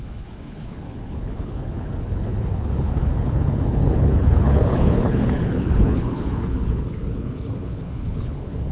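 A road vehicle passing close by, its engine and tyre noise swelling to a peak about halfway through and then fading away.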